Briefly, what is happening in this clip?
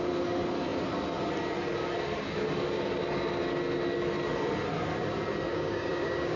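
Kirby Diamond Edition upright vacuum running steadily.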